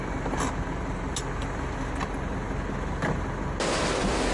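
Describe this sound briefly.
A truck reversing.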